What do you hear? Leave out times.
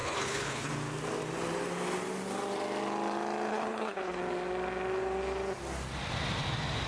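Sports cars driving past one after another, engines revving up in pitch as they accelerate and stepping down at gear changes.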